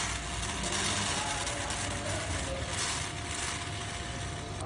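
1000 W Raycus fiber laser welder welding a seam on steel sheet: a steady hiss and crackle from the weld, over a steady machine hum. The hiss stops near the end as the welding stops.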